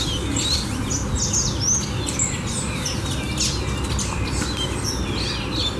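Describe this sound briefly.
A feeding flock of saffron finches mixed with double-collared seedeaters (coleiros) chirping, many short high calls overlapping all the while.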